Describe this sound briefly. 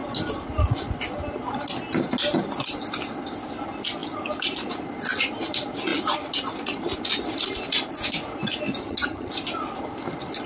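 Eating by hand: irregular wet clicks and smacks of chewing, with the squish of fingers mixing rice and curry on the plates.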